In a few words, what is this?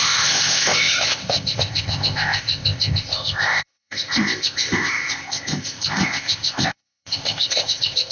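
animal chorus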